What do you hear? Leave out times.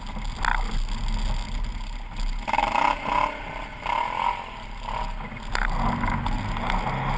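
Polaris RZR 800 side-by-side's twin-cylinder four-stroke engine running under way, its note holding steady with small shifts in pitch now and then, heard from the hood with wind noise. Scattered sharp knocks and rattles from the chassis as it drives over snow.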